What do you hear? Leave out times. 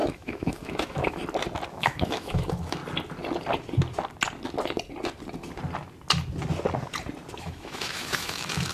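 Close-miked biting and chewing of a double cheeseburger, a dense run of short, sharp mouth clicks and soft crunches.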